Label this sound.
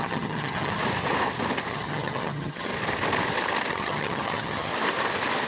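lava vent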